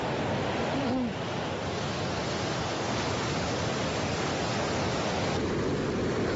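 Sea surf rushing steadily on the shoreline at high tide, a loud, even wash of noise that turns duller about five and a half seconds in.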